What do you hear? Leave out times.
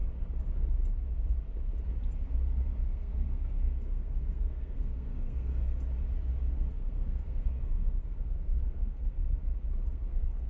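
Off-road 4x4 driving along a dirt forest trail, heard from inside the cabin: a steady low engine and tyre rumble with faint small rattles throughout.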